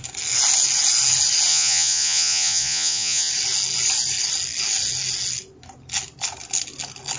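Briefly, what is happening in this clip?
Battery-powered crawling baby doll toy running.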